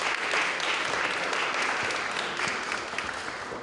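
Audience applauding: many hands clapping densely, easing off toward the end.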